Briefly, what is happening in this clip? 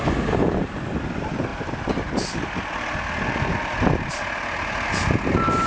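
Diesel refuse truck running.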